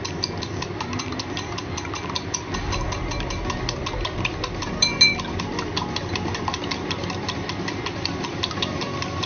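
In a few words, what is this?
chopsticks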